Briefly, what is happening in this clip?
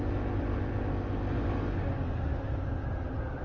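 Honda Monkey's 125 cc single-cylinder four-stroke engine running steadily at cruising speed.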